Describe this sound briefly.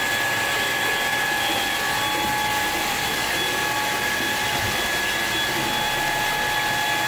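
Small electric pump running steadily with a high, even whine over a hiss, pumping freshly pressed grape juice through a hose from the press tubs into a barrel.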